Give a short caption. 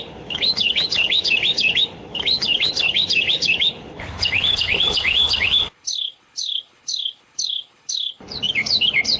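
Carolina wren singing.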